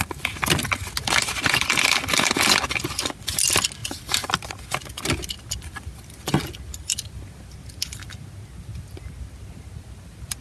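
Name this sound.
plastic bag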